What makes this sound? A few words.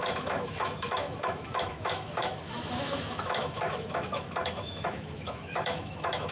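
hand tool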